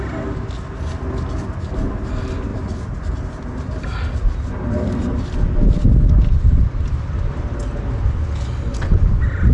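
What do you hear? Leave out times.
Metal hand tools clinking and clicking irregularly as a wrench is fitted to and turned on the power-steering pressure-line fitting of a hydroboost brake booster, and tools are picked out of a toolbox. The clicks are sharp and scattered over a low background rumble.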